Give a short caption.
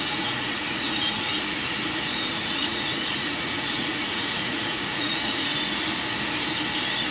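CNC laser cutting machine cutting through 12 mm steel plate: a steady hiss with a steady hum beneath it.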